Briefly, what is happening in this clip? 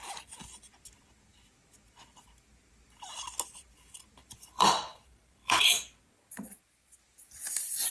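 Handling of egg cooker parts, a clear plastic measuring cup and a stainless steel lid: faint rubbing.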